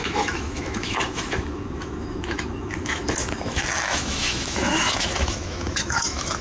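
Glue slime being kneaded and squished by hand: scattered soft clicks, pops and crackles, with a longer squishy crackle about three and a half seconds in. The slime is freshly activated and no longer sticky.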